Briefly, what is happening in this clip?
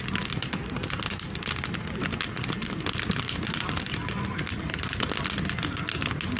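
Firewood burning in a fire pit, crackling with many irregular sharp snaps and pops over a low rustle.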